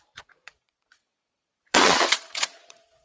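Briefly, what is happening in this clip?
Gunshots.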